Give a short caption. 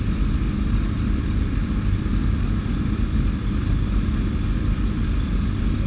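A group of sport motorcycles idling with a low rumble.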